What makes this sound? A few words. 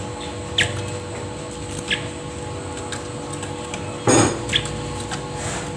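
bird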